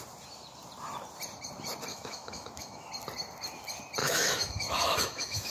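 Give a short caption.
A man crying, with a few loud, sharp sobbing breaths spread through.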